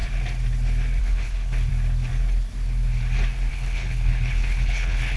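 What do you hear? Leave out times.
Fishing boat's engine running as a steady low rumble, with a hiss of wind and water that swells and fades over it.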